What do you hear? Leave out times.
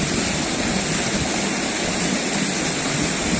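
Snowmelt-fed seasonal mountain waterfall in spate, with a steady, even rush of falling water.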